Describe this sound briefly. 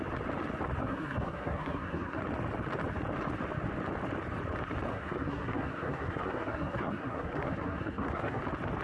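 Wind buffeting the microphone of a camera riding along on a moving bicycle: a steady rushing noise with irregular gusty bumps.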